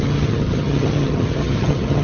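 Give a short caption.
Bass boat under way on outboard power.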